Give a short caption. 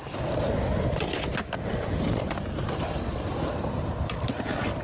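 Skateboard wheels rolling on concrete, with several sharp clacks of the board hitting the ground as tricks are popped and landed.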